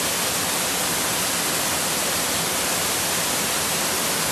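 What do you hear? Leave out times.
Small rock waterfall in two streams, splashing down over mossy rocks into a foamy pool: a steady rush of falling water.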